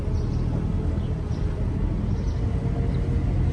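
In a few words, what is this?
ambient rumble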